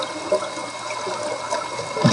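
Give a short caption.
Scuba diver breathing through a regulator underwater: each breath brings a hiss from the regulator and a rush of exhaust bubbles.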